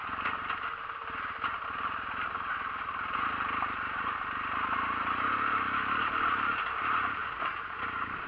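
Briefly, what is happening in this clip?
Motorcycle engine running as the bike climbs a loose, rocky gravel track, with tyres on the stones; the sound swells and eases.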